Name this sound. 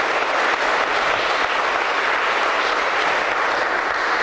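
applause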